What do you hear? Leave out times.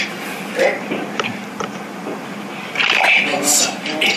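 A quiet stretch with a few faint clicks.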